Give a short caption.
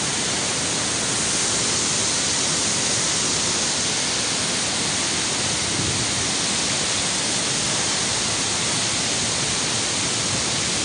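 Swollen waterfall in flood after typhoon rain, its water pouring down in a steady, even rush. A few brief low bumps cut in.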